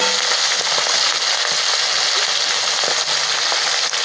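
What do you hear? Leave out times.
Tengra catfish shallow-frying in mustard oil in a karahi.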